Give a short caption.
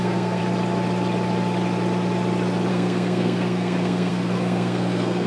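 Reef aquarium's pumps and water circulation running: a steady low hum under a hiss of moving water.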